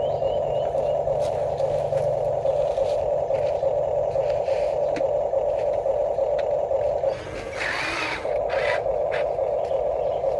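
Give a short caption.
Huina RC excavator's electric motors and gearboxes whining steadily as the arm and bucket work.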